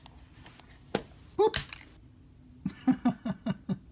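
Plastic push-up toy tube pushed up until its snap-on cap pops off: a sharp click about a second in, then a louder pop just before the middle. Near the end comes a quick run of short vocal sounds.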